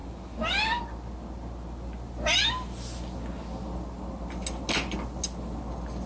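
Tabby cat meowing twice, short calls rising in pitch, begging for food. Then a few sharp clicks, the loudest a little past halfway.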